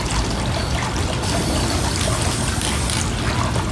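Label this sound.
spray can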